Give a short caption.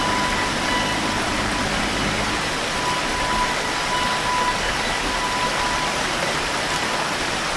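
Mountain stream running over rocks, a steady rushing hiss.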